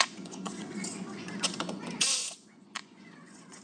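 Scattered sharp metallic clicks and clinks of hand tools on the driveshaft's fasteners and carrier bearing, with a short scrape a little over two seconds in. A low background hum stops at about the same moment.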